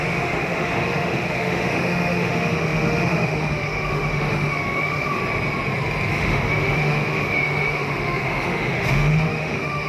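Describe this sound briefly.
Caterpillar 777 off-highway haul truck's diesel engine running under way, heard from inside the cab as a steady drone.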